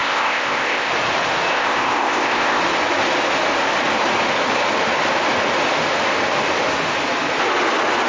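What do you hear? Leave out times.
Model trains running on a layout, a steady rushing rumble of wheels and motors on the track.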